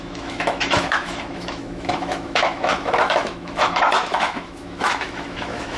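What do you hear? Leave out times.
Cardboard box and clear plastic blister packaging of a toy being handled and picked at by a capuchin monkey trying to open it: irregular crinkling, crackling and tapping.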